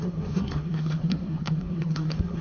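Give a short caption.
Small metal clicks and scrapes of a hand tool working on the screws of a small engine's fuel tank mount.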